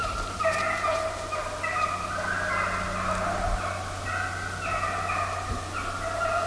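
A pack of deer hounds baying on the chase, several dogs' voices overlapping and shifting in pitch without a break, over a low steady hum.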